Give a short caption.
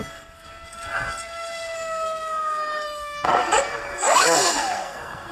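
Electric RC model planes' brushless motors and propellers whining. A steady whine slowly sinks in pitch.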